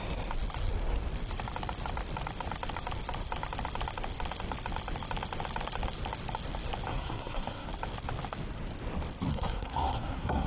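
Fly reel's click ratchet clicking rapidly and evenly as the spool turns with a hooked snook on the line, stopping shortly before the end.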